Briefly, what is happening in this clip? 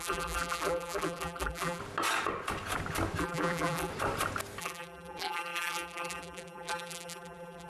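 Chef's knife cutting garlic cloves on a wooden chopping board.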